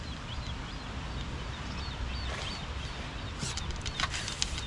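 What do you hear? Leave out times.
Small birds chirping, short high notes repeated throughout, over a steady low rumble.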